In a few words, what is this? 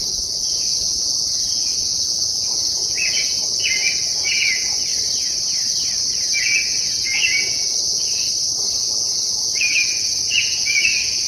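songbird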